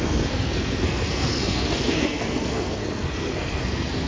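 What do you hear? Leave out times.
CSX freight train's cars rolling past at a grade crossing: a steady rumble of steel wheels on rail with clickety-clack over the rail joints and a faint high wheel squeal.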